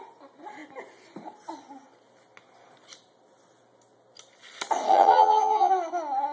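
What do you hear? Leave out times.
A toddler laughing with high-pitched giggles in several separate bursts.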